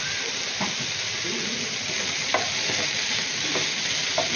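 Soya chunks and baby corn sizzling in oil in a nonstick frying pan, with a few light knocks of a spatula as they are stir-fried.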